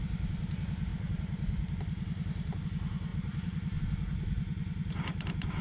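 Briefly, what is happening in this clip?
ATV engine idling with a steady, even low putter.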